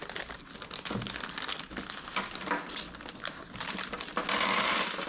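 Clear plastic hardware bag of bolts and nuts crinkling and crackling as hands handle and open it, with a louder, denser stretch of rustling about four and a half seconds in.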